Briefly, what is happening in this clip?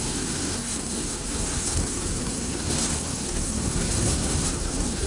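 Briggs & Stratton four-stroke single-cylinder kart engine running at racing speed, its pitch rising and falling as the driver goes on and off the throttle through the corners.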